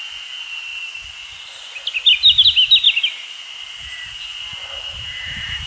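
Male red-flanked bluetail singing: one short warbling phrase of quick high notes about two seconds in, a little over a second long, over a steady high hum.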